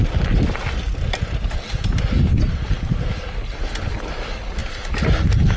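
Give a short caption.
Mountain bike riding a dirt trail: wind buffeting the camera microphone over an uneven low rumble from the tyres, with scattered light clicks and rattles.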